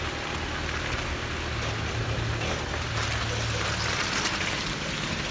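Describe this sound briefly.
Off-road 4x4 vehicle on the move: the engine runs steadily low under a hiss of tyre and road noise.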